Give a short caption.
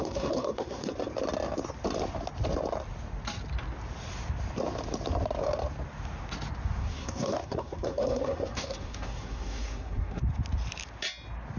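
Charcoal fire crackling in a chiminea under chestnuts roasting on a metal steamer basket, with sharp clicks and pops scattered throughout over a steady low rumble.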